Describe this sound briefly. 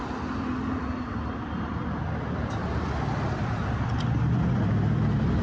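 Road traffic starting up again across a railroad crossing: cars driving over the tracks, the noise growing louder.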